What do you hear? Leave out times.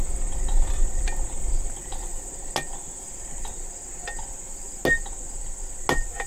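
A wooden mallet knocking a hot twisted steel bar against the anvil as it is bent into a handle: about ten sharp blows spaced irregularly, each with a slight metallic ring. Under them run a steady high trill of crickets and a low rumble.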